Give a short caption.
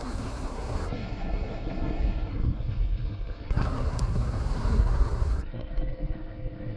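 Wind rushing over a GoPro's microphone mixed with the rumble of knobbly tyres on a dry dirt trail and rattling from a full-suspension mountain bike descending at speed.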